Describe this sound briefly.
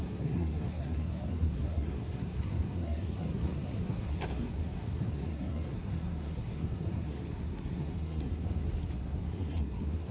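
Steady low road and drive rumble of a moving car, heard from inside the cabin, with a faint steady hum above it and a couple of faint small clicks.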